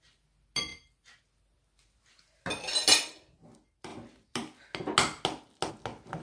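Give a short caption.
Metal utensil scraping and clinking against a glass mixing bowl while stirring a wet flour mixture into dough.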